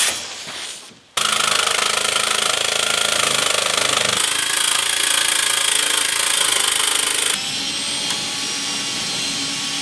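Power tool cutting sheet steel: a steady, harsh noise that starts suddenly about one and a half seconds in, its tone shifting twice later on.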